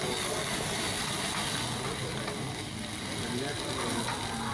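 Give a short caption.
Hot oil sizzling hard in a frying pan of potatoes on a portable gas stove as the pan flares up in flames.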